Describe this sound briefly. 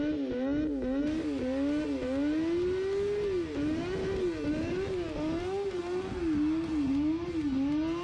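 Vehicle engine revved hard and held at high revs.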